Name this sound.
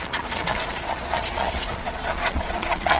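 puppies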